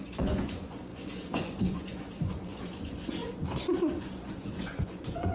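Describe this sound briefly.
A red heeler–border collie cross puppy eating from a bowl on a tile floor: irregular small clicks and crunches of food and bowl.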